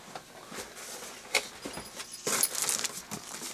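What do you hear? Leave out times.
Large cardboard box being opened and unpacked: the lid sliding off and cardboard and packing material rustling and scraping, with a few sharp knocks and clicks.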